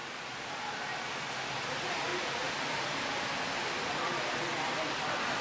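A steady rushing noise with faint voices in the background.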